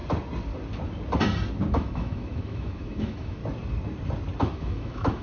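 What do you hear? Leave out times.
Passenger coaches rolling past at low speed, their wheels clacking over rail joints in pairs over a steady low rumble.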